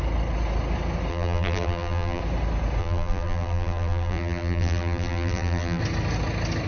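A heavy engine running steadily at idle, with a few light clicks and knocks over it.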